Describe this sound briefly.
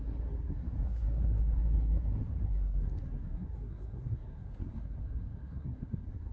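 A car being driven through city traffic.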